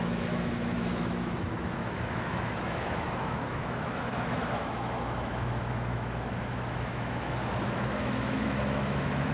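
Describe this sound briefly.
Vintage and classic cars driving past one after another at low speed, a steady mix of engine notes and tyre noise on the road.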